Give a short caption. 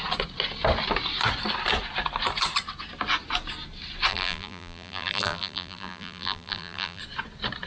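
Plastic housing of a Minelab CTX 3030 control box being handled and pressed together: scattered light clicks, taps and scrapes of plastic.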